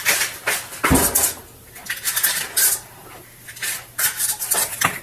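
Kitchen handling noises at a mixing bowl: a string of light clicks and taps, with one louder thump about a second in.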